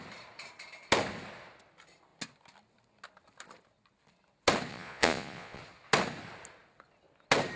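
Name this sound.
shotgun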